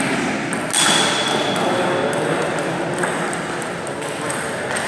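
Table tennis ball sounds between points: a sharp click about a second in that rings on in one high tone for over a second, then a few light ticks, over a steady hall hum.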